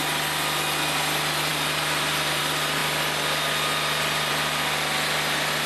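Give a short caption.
Wood-Mizer LT40 Wide portable sawmill's engine running steadily.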